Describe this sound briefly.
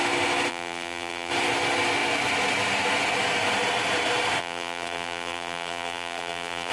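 CNC Tensilkut III tensile-sample machine running steadily, its spindle cutter milling a wood composite strip: an even cutting hiss with a steady high whine on top.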